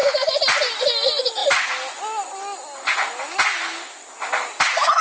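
A rapid series of sharp clicks and cracks, with high, wavering vocal sounds over them.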